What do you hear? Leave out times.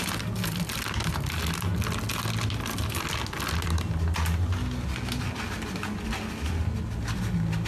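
Plastic packaging crinkling and crackling in quick, irregular bursts as a bag of shredded cheese is torn open and handled.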